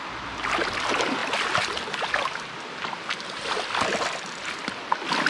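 Irregular splashing over the steady rush of a creek: a hooked brown trout thrashing at the surface as it is played toward the net.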